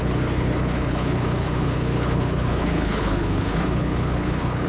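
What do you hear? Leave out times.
Small gas engine of a 28-ton log splitter running steadily, its note dipping briefly a few times.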